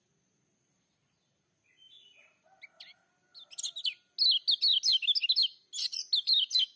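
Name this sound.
white-eye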